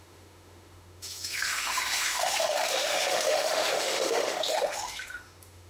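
Water poured from a glass pitcher into a glass bowl in a steady stream, starting about a second in and stopping about four seconds later.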